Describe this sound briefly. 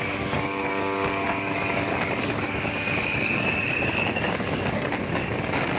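Speedboat's 60 hp outboard motor running hard at speed, with wind on the microphone and water rushing past the hull.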